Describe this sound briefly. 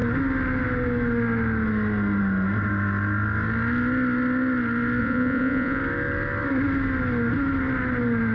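Radical race car's engine heard from the cockpit at speed on track.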